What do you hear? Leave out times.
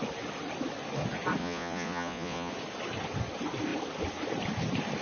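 Shallow river running over stones, a steady rush of water, with a few faint splashes and knocks as a fish is washed by hand in the shallows.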